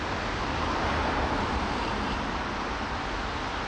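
Steady, even outdoor background noise with a low rumble underneath, with no distinct events.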